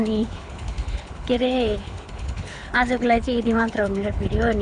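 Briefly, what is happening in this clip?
A woman's voice in short pitched phrases, with a low rumble underneath.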